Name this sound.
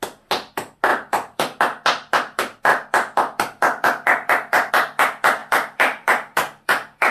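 hand clapping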